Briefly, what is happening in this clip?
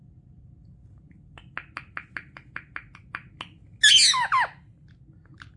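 Pet parakeets squabbling.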